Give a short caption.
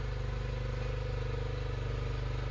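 Walk-behind rotary tiller's small engine running while it pulls a ridging plough through the soil.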